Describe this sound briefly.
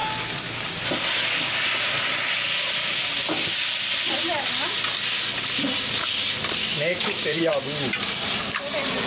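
Raw chicken pieces sizzling as they fry in oil in a metal wok.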